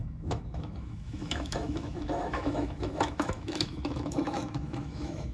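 Hard plastic parts of a Tobot Admiral robot toy being handled and fitted together: scattered light clicks and taps.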